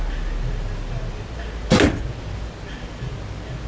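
A shot from a Win&Win recurve bow: one sharp snap about halfway through as the string is released and the arrow flies.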